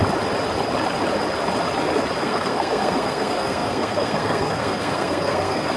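River water rushing over a shallow, rocky riffle: a steady rushing noise.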